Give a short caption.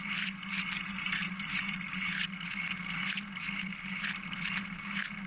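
Singlespeed Specialized bicycle ridden along a trail, heard from a camera mounted on its top tube: a steady rolling noise from the tyres, with frequent small irregular clicks and rattles from the bike.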